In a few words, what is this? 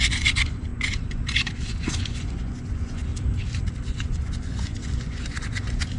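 pick scraping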